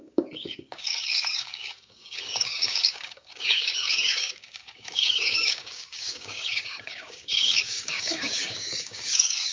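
Budgerigars in the nest box, chicks among them, calling in about six high-pitched bursts of roughly a second each, after two sharp knocks at the start.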